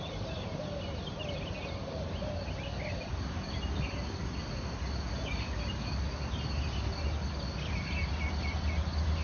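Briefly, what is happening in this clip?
A chorus of birds chirping and calling.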